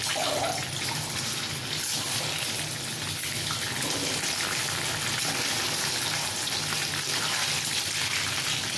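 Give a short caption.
Peeled boiled eggs deep-frying in hot oil in a kadhai: a steady sizzle with dense crackling and small pops.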